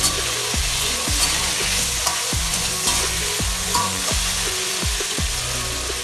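Julienned carrots sizzling in oil and oyster sauce in a stainless steel wok, stirred with a metal slotted spatula that clicks and scrapes against the pan.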